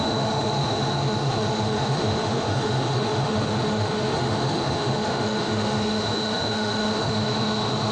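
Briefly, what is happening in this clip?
Twin-screw fish feed extruder line running steadily: a loud, even machine noise with a constant high whine over it.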